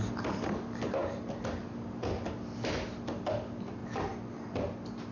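A baby's hand slapping a plastic high-chair tray: about ten irregular knocks, roughly one every half second, over a steady low hum.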